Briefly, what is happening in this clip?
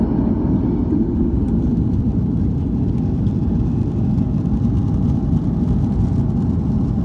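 Steady cabin rumble of a Boeing 737-800 rolling on the ground: its CFM56 jet engines running, with a faint whine, over the deep noise of the aircraft's movement, heard from inside the cabin.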